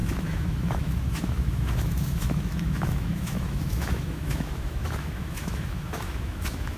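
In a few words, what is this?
footsteps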